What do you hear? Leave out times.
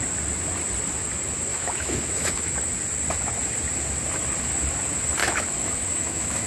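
A steady, high-pitched insect drone over the hiss of running creek water, with a few scattered sharp crunches of footsteps on rocks and leaf litter.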